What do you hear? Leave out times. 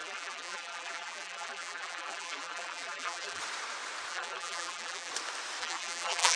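Steady hiss of a small stream's flowing water.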